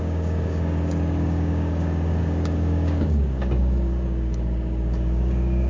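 Engine of a heavy vehicle running at raised revs, then dropping to a lower, steady speed about three seconds in. A faint high beeping starts near the end.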